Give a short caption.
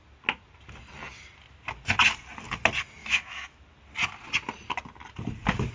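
Irregular short scratches and rubs as a cat paws at a wooden door panel.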